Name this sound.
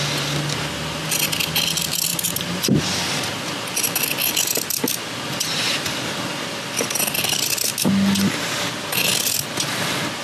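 scissors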